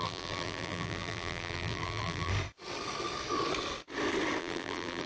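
Small electric motor and plastic gearbox of a toy RC truck whirring as it drives, a steady mechanical whirr with a faint whine, cut off abruptly twice where the clips are edited together.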